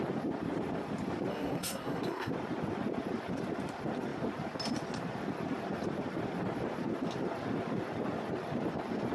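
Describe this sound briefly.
Steady mechanical background noise in a garage, broken by scattered sharp metallic clicks and clinks of hand tools working on the engine.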